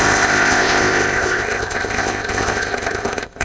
Clock (Cuckoo) - Wind 3
Cuckoo clock's third chain being pulled to wind the cuckoo-chime mechanism.
clock, clockwork, cuckoo-clock, mechanism, wind-up, windup